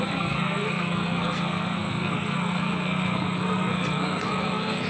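A steady low motor hum, with a thin, even high hiss above it.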